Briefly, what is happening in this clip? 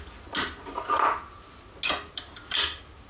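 Irregular sharp metallic clicks and clinks of a steel socket and ratcheting spanner being fitted and worked on the nut of a shop-made rivnut setting tool, turning the nut to draw up the stud and collapse the rivnut in sheet metal.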